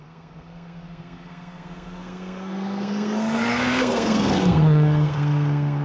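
Turbocharged classic two-door car accelerating toward and past. Its engine note rises in pitch and loudness, with a thin rising turbo whistle just before it is closest. The pitch drops sharply as it passes a little after halfway, and the engine note carries on steadily as it moves away.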